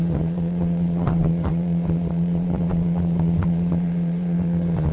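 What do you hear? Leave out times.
Motor of a small aluminium fishing boat running under way with a steady hum at one unchanging pitch. Irregular water splashing and wind buffeting the microphone sound over it.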